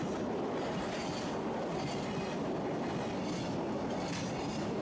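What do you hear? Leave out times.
A freight train hauled by an EF210 electric locomotive passing close by on a short railway bridge: a long run of container wagons, their wheels clacking over the rail joints in a steady rhythm.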